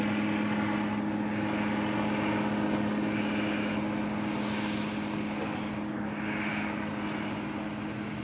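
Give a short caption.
Small propeller airplane's engine running with a steady drone that slowly grows fainter.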